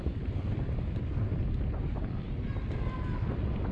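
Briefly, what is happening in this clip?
Wind buffeting the microphone of a mountain bike ridden at race speed, over a steady low rumble of tyres on stone paving.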